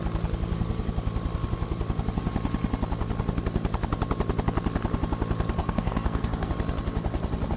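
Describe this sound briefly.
Helicopter in flight: a steady, rapid rotor chop over an even engine hum, with no change in rhythm.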